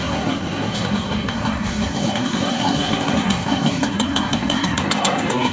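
Busy market ambience: people talking around the stalls over a steady low engine hum.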